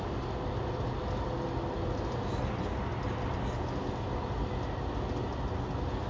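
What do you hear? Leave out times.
Steady engine and road rumble of a moving vehicle heard from inside the cabin, deep and even, with a faint steady hum running through it.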